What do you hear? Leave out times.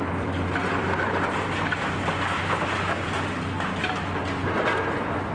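Diesel engines of two Cat high-reach demolition excavators, a 385C UHD and a Demlone 70, running steadily under load, with continuous crunching, crackling and scraping of concrete and steel as their long-reach demolition tools work the building's roof structure.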